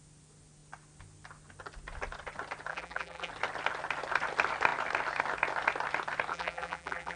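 Audience applauding. Scattered claps start about a second in, build to full applause in the middle and die away near the end.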